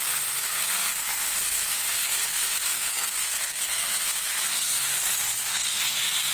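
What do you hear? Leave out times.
Marinated chicken pieces frying in hot oil in a wok.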